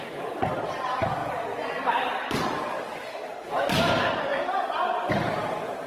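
A volleyball struck by players' hands and forearms several times in a rally, sharp slaps about a second or so apart with the loudest about three and a half seconds in, over the steady chatter of spectators' voices.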